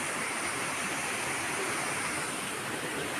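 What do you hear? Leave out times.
Waterfall water rushing in a steady, loud hiss.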